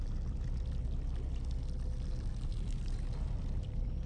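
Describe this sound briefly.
Fishing boat's engine running steadily: a low rumble with a constant hum.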